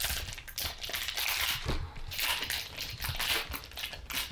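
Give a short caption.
Foil wrapper of a 2019-20 Panini Prizm basketball retail pack crinkling in the hands as it is torn open and the cards are pulled out, in repeated, irregular rustling bursts.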